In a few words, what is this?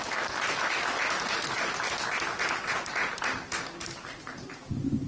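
applause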